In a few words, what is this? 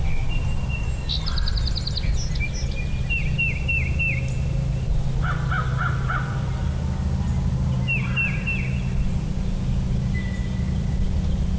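turkey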